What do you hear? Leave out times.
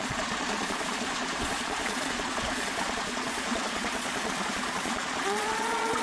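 A small mountain stream trickling and splashing steadily over rocks into a shallow pool.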